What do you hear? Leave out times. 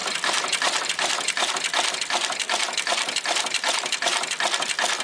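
An auto insertion machine for through-hole PCB components running at speed.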